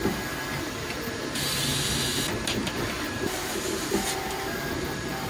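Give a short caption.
Cordless screwdriver driving screws in a few short runs over the steady running of a 3D printer.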